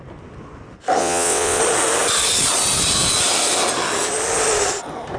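DeWalt D28870 14-inch abrasive chop saw cutting through a 2x2 square steel tube: a loud, steady grinding screech with a high motor whine that starts suddenly about half a second in, lasts about four seconds, and then drops away as the cut ends.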